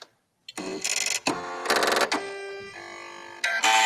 Sound effects > Objects / House appliances
Computer Starting
The sound of a "smart" sewing machine starting, probably some sort of motor calibration thing. Sounds like a mid 1980s computer of some kind, or just a contraption-ish doohickey in general. Slight reverb and noise reduction added inside of audacity to make sound more roomy. Recorded on a Motorola (Lenovo) G Power 2024 5G
computer, disc, disk, drive, floppy, harddrive, hdd, industrial, machine, mechanical, motor, sewing, startup